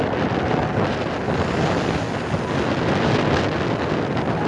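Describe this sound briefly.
Wind buffeting a phone's microphone as it moves along a road on a vehicle, a loud, steady rush of noise.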